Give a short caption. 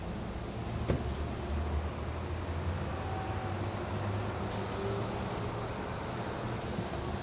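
Car engine and street traffic running steadily.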